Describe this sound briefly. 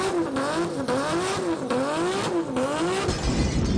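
Car engine revving over and over.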